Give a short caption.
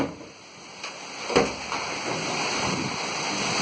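Heavy rain and strong wind in a storm: a steady rushing noise, with wind buffeting the microphone.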